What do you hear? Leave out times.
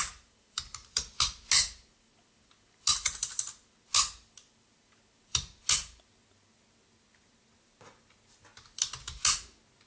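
Typing on a computer keyboard: short bursts of keystrokes and single key presses, with pauses between them.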